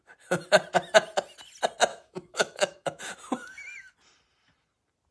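A man's deliberately fake, exaggerated laugh: a quick run of loud 'ha' bursts for about three seconds, trailing off about four seconds in.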